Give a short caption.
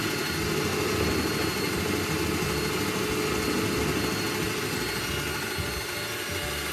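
Bosch PBD 40 drill press running steadily as its bit bores into an MDF board.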